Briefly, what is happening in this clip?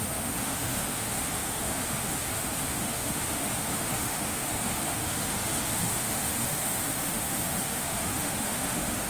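Rocky mountain stream rushing through a small whitewater cascade between boulders: a steady, unbroken rush of water.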